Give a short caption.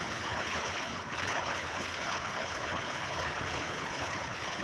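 Steady road noise heard from inside a car driving in rain: tyres hissing on wet tarmac, with rain on the windscreen and the engine underneath.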